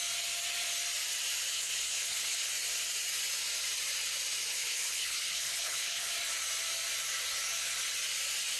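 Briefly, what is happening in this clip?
A steady, even hissing noise, with faint wavering tones beneath it.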